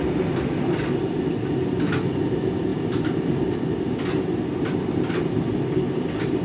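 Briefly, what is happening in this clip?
Candy Grand'O Vita 7 kg front-loading washing machine tumbling a half load through rinse water: a steady churning rumble with frequent light irregular clicks.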